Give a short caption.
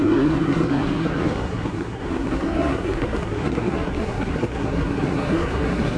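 Triumph Tiger 800 XCx's three-cylinder engine running at a low, steady speed.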